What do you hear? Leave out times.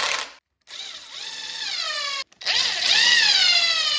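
Cordless drill driving long wood screws into a clamped 2x4 corner joint. It starts with a few short bursts.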